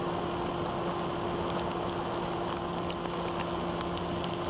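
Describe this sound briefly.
Brushless electric motor and propeller of a Bixler 1.1 RC plane (Turnigy 2826-6 motor, 8x3.4 prop) running at a steady pitch in flight, heard through the onboard camera's microphone under a heavy rush of airflow noise.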